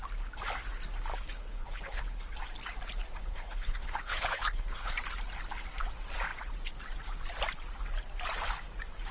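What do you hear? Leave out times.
Bubbling, trickling water: irregular small bubble pops and splashes over a steady low rumble, like an underwater or aquarium sound bed.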